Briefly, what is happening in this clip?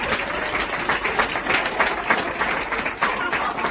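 Applause.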